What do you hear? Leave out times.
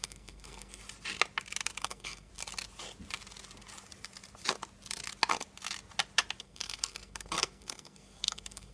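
Paper being handled, cut and torn at a craft desk: irregular small clicks, snips and rustles of paper throughout.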